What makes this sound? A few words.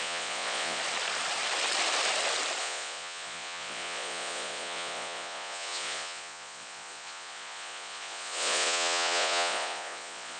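sea waves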